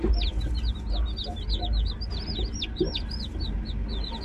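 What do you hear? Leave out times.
Newly hatched chicks peeping continuously.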